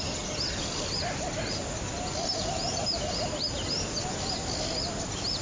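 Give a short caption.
Dusk wildlife ambience.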